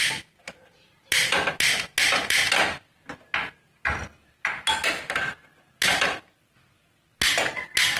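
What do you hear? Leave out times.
Repeated sharp clicks of a lighter being sparked again and again at a gas stove burner, coming in irregular clusters. The burner does not catch because its gas valve has not been opened.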